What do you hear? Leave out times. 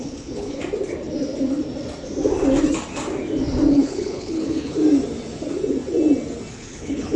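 Homing pigeons cooing over and over, several birds calling in overlapping low, pulsing coos.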